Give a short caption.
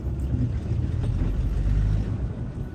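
A Brill interurban rail car moving a coupled Whitcomb diesel switcher along the track.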